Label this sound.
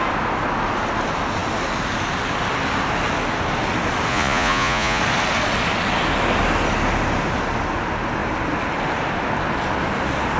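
street traffic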